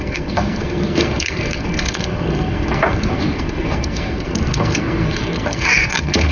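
Irregular light clicks and scrapes of small plastic parts being handled as an LED side turn-signal lamp and its wiring plug are fitted back into a car's front fender.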